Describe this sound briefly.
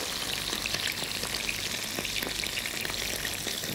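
Food sizzling in a frying pan: a steady crackling hiss with small pops all through.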